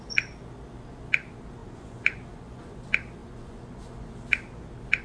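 Six short, sharp key-press clicks, spaced roughly a second apart with a slightly quicker pair near the end, as the six digits of a PIN are tapped on a Smartmatic vote-counting machine's touchscreen keypad.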